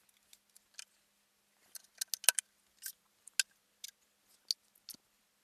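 Scattered sharp clicks and taps from hands working on a Juki TL2010Q sewing machine while it is rethreaded. There are about nine, bunched in the middle and loudest about two seconds in, over a faint steady hum.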